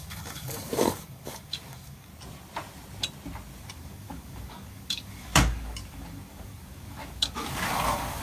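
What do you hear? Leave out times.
Curtains and a window being handled and opened by hand.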